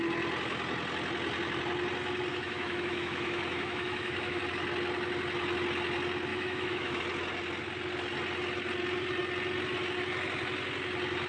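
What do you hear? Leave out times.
Tractor diesel engine running steadily while pulling a seed drill across tilled soil, heard from the driver's seat.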